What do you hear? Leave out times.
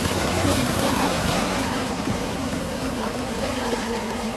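Tohatsu 30 hp outboard on a GT30 racing powerboat running steadily at low speed, with water churning behind the hull.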